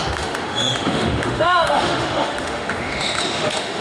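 Celluloid-type table tennis balls clicking sharply off rackets and tables, many irregular knocks overlapping in a reverberant hall, over a murmur of voices.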